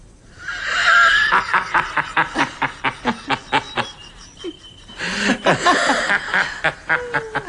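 People laughing: two long bouts of rhythmic, pulsing laughter, the first starting about half a second in and the second a little after halfway.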